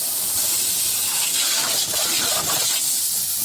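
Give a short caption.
Pressure washer jet spraying water into a car's open door frames and over its body and the wet ground: a steady hiss.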